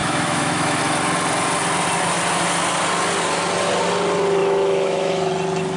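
Off-road 4x4 vehicle's engine running steadily, with one note of it coming through more strongly about four and a half seconds in.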